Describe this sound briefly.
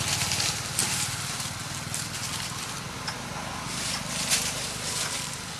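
Steady low rumble, with scattered short crackles of dry leaf litter as macaques move about on it.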